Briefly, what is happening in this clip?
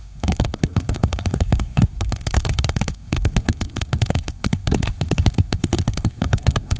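Shards of broken glass handled close to the microphones.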